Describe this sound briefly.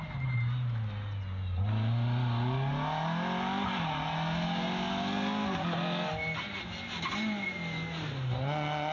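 Rally car engines revving hard through the gears on a closed stage. The engine pitch climbs and drops back with each upshift, several times over, and the sound changes abruptly where one car's pass gives way to the next.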